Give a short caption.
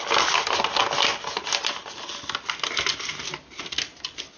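A large pleated sheet of origami paper rustling and crinkling under the hands as it is smoothed flat and folded, in irregular bursts with a few short pauses.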